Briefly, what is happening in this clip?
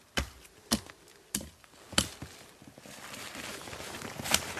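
Hatchet chopping into the base of a small conifer trunk.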